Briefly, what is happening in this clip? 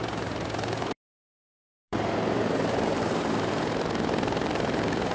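Helicopter flying past.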